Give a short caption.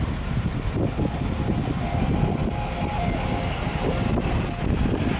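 Car running in traffic, heard from inside the cabin: a steady low rumble of engine and road noise.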